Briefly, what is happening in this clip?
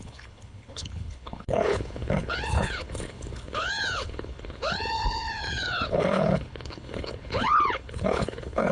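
Mother cat licking and grooming a newborn kitten: soft wet licking clicks.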